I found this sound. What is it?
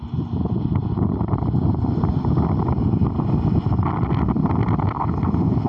Sound effects > Vehicles
Sounds of a tram in wet, cool, and windy weather. Recorded using a mobile phone microphone, Motorola Moto G73. Recording location: Hervanta, Finland. Recorded for a project assignment in a sound processing course.